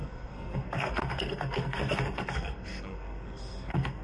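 Rapid typing on a computer keyboard: a quick run of key clicks starting about a second in and lasting a second and a half, with a few scattered clicks after.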